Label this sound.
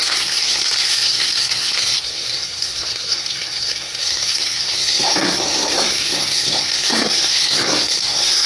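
frying food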